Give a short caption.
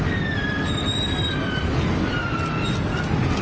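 Amphibious excavators' diesel engines running with a steady low rumble. Their steel pontoon crawler tracks give thin, high squeals that slide downward in pitch, several times.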